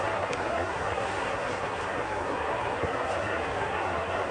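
Norfolk Southern double-stack intermodal train's container cars rolling past, a steady rumble of wheels on rail with a few faint clicks.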